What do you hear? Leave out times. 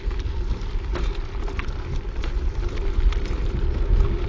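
Mountain bike riding over a dirt singletrack: tyres rolling on the loose trail and the bike clicking and rattling over bumps, with wind rumbling on the microphone.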